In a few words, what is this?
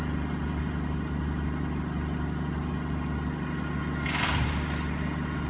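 engine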